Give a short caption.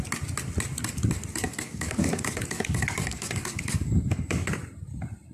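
Metal fork beating eggs and cooking oil in a plastic bowl: rapid, uneven tapping and clicking of the tines against the bowl and through the wet mix.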